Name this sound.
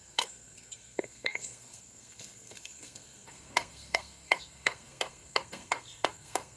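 knocks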